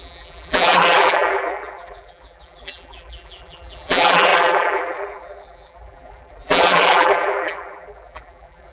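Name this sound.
pistol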